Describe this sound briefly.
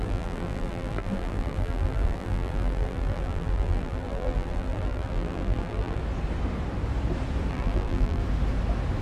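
Busy city street ambience: a steady rumble of road traffic, cars and buses passing.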